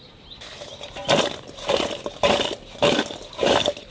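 Chopped raw mango pieces sliding and tumbling in a steel bowl as it is shaken to coat them with salt and turmeric: a rhythmic swishing rush a little under twice a second, starting about a second in.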